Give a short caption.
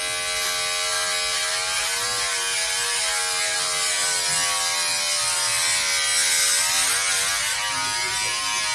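Braun 6-in-1 electric shaver running with a steady buzz, its pitch wavering slightly, during a quick touch-up shave.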